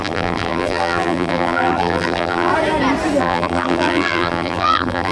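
Chatter of many children's voices talking over one another, with no other sound standing out; a brief high-pitched rising exclamation about four and a half seconds in is the loudest moment.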